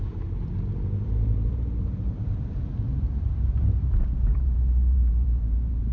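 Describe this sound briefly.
Cabin sound of a Mini Cooper S R56's 1.6 turbocharged four-cylinder petrol engine pulling away at low speed, the revs climbing, over a low road rumble.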